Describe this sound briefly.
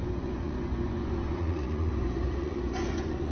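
1985 Corvette C4's tuned-port 350 V8 running steadily at low revs with a deep rumble as the car creeps forward.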